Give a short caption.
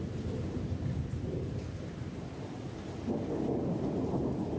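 Thunder rumbling over steady rain.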